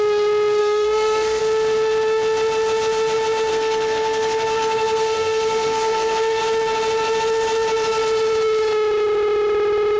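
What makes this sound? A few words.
steam whistle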